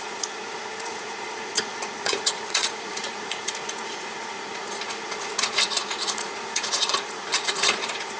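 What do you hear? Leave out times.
Scattered small clicks and rattles of metal and plastic parts being handled as a fuel pump and sending unit assembly is fitted into the top of a steel fuel tank, over a faint steady hum.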